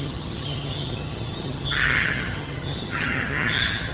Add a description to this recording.
Active birds' life in that fine day. Birds are screaming, talking, flying and walking around. Many voices of various birds. Recorded with Zoom H2n 2ch surround mode